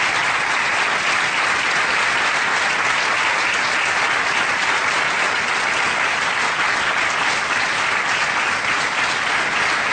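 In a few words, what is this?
audience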